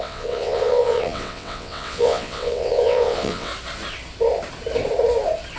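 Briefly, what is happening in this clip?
Pet dove cooing over and over.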